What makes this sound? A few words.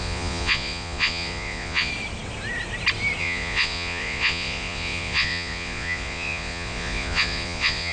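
woodpecker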